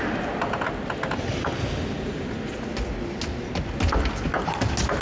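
Light clicks of a table tennis ball on table and bat, sparse at first, then from about four seconds in a quicker run of sharper hits with low thuds of footwork on the court floor.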